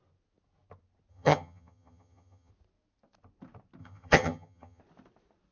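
Two sharp plastic snaps, about three seconds apart, as the two top clips of a fridge's evaporator fan cover are prised free with a flathead screwdriver. Faint small clicks and scrapes come between them.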